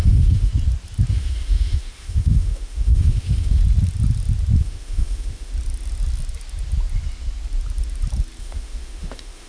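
Wind buffeting the microphone, a low rumble that comes and goes in gusts. A faint steady hum joins about halfway through.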